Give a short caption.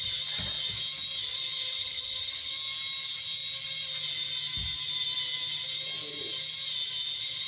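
Small electric motor and spinning propeller wings of a light-up flying fairy toy, making a steady high buzzing whir as it hovers.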